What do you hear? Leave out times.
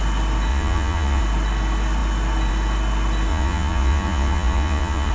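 Electric fan running: a steady deep rumble with a faint, even hum over it.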